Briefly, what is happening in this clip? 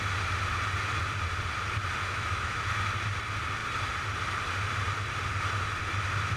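McLaren 570GT cruising steadily at highway speed, heard from onboard: a constant low drone with road and wind noise that stays even throughout.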